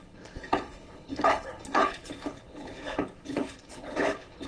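A spoon scraping and tapping against a nonstick frying pan while stirring chopped almonds, cashews and melon seeds as they dry-roast, in irregular scrapes and clinks about every half second, the loudest about two seconds in.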